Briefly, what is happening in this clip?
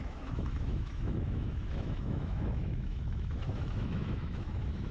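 Wind buffeting the microphone on a mountain bike descending a dirt trail, over the steady rush of tyres on dirt, with frequent short rattles and knocks as the bike runs over bumps.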